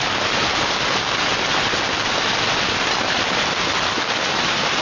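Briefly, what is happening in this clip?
Heavy rain falling steadily, an even dense hiss with a few sharper single taps scattered through it.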